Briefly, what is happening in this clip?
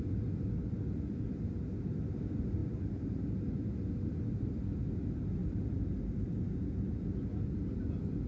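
Steady low rumble of airflow and the CFM56-3 turbofan engines heard inside the cabin of a Boeing 737-300/500 on final approach with flaps extended, with a faint steady whine above it.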